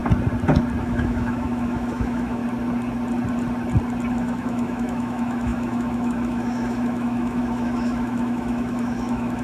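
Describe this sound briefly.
A steady low hum with a single even pitch.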